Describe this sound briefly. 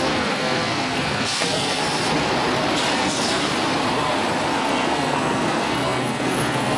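PET bottled-water production line running, its bottle conveyor and shrink-wrap packing tunnel giving a steady, dense machinery din. Voices sound in the background.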